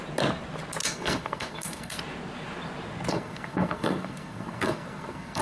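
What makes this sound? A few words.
slime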